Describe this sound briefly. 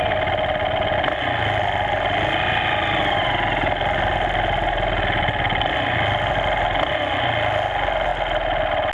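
Small dirt bike engine idling steadily.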